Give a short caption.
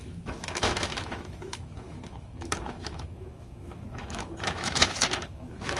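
Scattered light clicks and snaps with rustling of the sail fabric as hands pull rubber bands off the wingtip fittings of an R/C flying wing.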